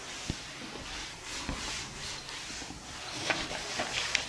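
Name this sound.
writing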